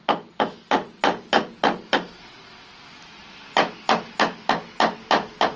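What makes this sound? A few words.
cleaver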